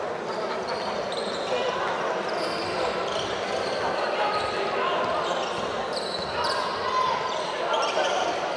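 Basketball being dribbled on a hardwood court during live play, under the steady murmur of an arena crowd and players' calls, echoing in a large hall.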